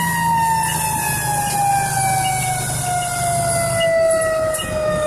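Fire truck siren heard from inside the cab, one long wail falling slowly in pitch, over the truck's engine running.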